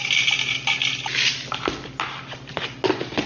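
Dry rolled oats poured from a canister into a plastic container: a steady pattering hiss that stops about a second in. Then several sharp knocks and clicks as containers are handled and set down, over a steady low hum.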